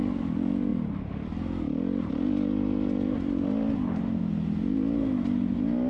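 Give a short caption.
Dirt bike engine under way on a trail, its pitch rising and falling over and over as the throttle is opened and rolled off.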